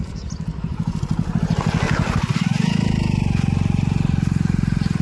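A motorcycle engine running with a rapid, even firing pulse. It grows louder to a peak about halfway through, then slowly fades.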